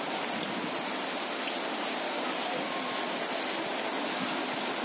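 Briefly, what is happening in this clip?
Heavy rain pouring steadily onto a flooded paved yard, splashing into standing puddles.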